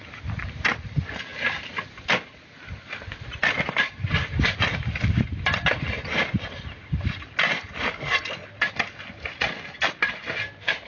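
Shovels and a hoe scraping and chopping through a cement-and-gravel mix on the ground, a steady run of irregular sharp scrapes and knocks, over an uneven low rumble.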